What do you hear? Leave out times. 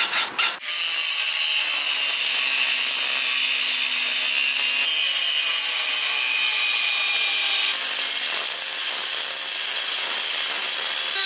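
Power tools working spring steel.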